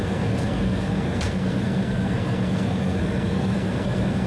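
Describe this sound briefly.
Steady cabin noise of an Embraer 170 taxiing, its two General Electric CF34 turbofans running at low taxi power and heard from inside the passenger cabin, with a steady low hum.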